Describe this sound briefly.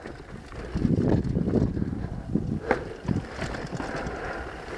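Downhill mountain bike rolling fast over dirt and rocks.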